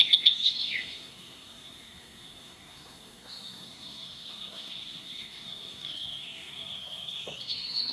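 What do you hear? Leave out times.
A songbird singing.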